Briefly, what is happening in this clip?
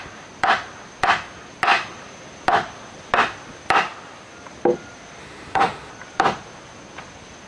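Repeated wood-on-wood knocks as a square timber post is struck with a hand-held length of wood, driving its tenon down into a mortise in a timber beam.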